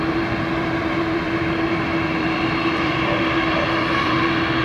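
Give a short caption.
Airbus A350's Rolls-Royce Trent XWB turbofan engines on landing approach: a steady jet drone with a constant low hum and several fainter whining tones above it.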